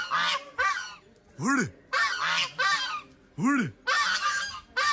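Several white domestic geese honking over and over, loud calls coming about once a second.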